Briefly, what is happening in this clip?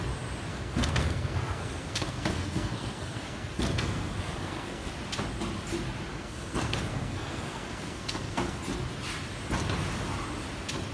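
Automatic waste stripping machine for die-cut sheets running.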